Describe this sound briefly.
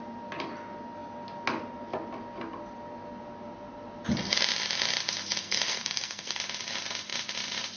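Electric arc welding on steel held in a bench vise.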